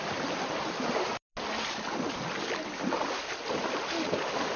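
Steady rushing of a shallow, stony stream, broken once by a short silent gap about one and a half seconds in.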